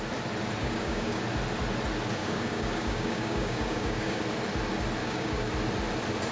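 Steady whooshing fan noise, with a low hum and a regular low throb beneath it.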